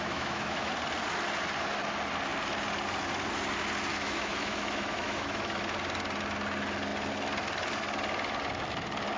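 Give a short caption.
Eurocopter AS350 Écureuil helicopter hovering with a load on a long line: steady, loud beat of the main and tail rotors over the turbine engine, with a faint high whine, holding steady.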